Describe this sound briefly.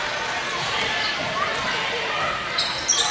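Basketball court in play, heard faintly.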